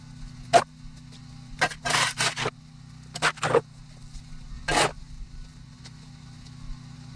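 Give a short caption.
Irregular scrapes and knocks of a tool working on hard ground, some in quick clusters, over a steady low engine hum.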